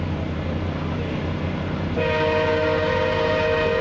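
Air horn of an approaching MARC passenger locomotive, leading excursion train P936: one long, steady, chord-like blast that starts about halfway through.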